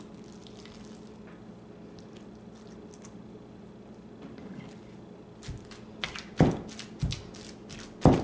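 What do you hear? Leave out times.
A spoon scraping cooked mutton and chana dal mixture into a stone mortar with soft scrapes.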